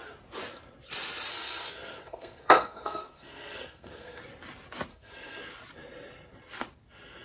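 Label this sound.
aerosol spray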